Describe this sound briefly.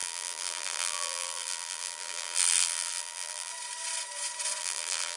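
Gas welding torch flame hissing steadily while brazing rod is melted into the cracks of a cast-iron lathe tailstock.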